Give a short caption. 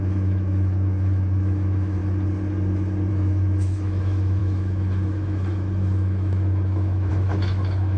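Diesel passenger train running at speed, heard from inside the carriage: a steady low engine drone with a couple of higher tones over the rumble of the wheels on the track.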